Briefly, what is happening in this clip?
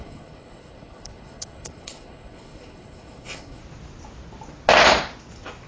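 Small dog gnawing a hard bone treat, the bone clacking and scraping on the wooden floor.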